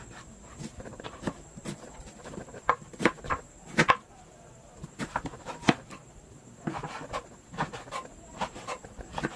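Irregular clicks and knocks of kitchen utensils being handled, well over a dozen sharp strikes spaced unevenly, the loudest about three and a half seconds in.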